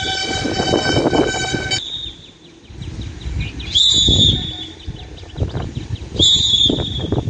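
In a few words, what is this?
horn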